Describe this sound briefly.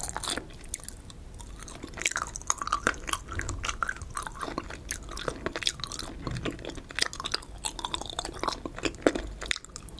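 Close-miked chewing of spicy boneless chicken feet and pork skin: a steady run of crunchy, crackling bites mixed with chewing.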